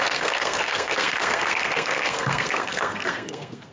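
Audience applauding, many hands clapping at once; the clapping thins out and dies away near the end.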